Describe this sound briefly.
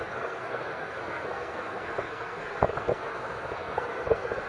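Water splashing: a steady rushing wash broken by a few short splashes.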